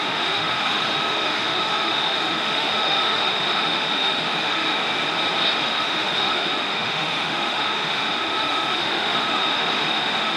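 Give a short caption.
F-35 Lightning II's F135 turbofan idling, left running while the jet is refueled in a hot pit: a steady, loud rush with an even high-pitched whine over it.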